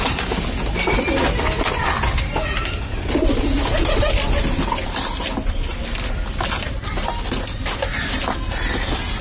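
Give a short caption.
Several domestic pigeons cooing.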